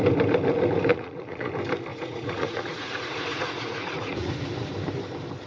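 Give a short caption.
Metal meat grinder crushing puffed rice into powder.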